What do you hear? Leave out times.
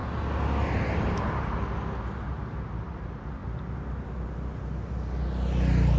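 Road traffic: vehicles passing one after another on a paved road, four passes that each swell and fade, over a steady low rumble.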